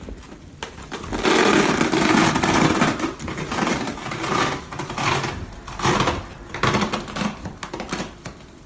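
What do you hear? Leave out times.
Self-adhesive elastic bandage crackling as it is peeled off itself and stretched around a leg stump.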